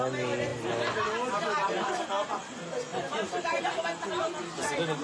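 People talking and chatting.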